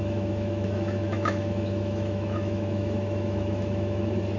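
Steady low electrical hum, with a couple of faint light taps about one and a half seconds in as mint leaves are dropped by hand into a stainless steel mixer-grinder jar.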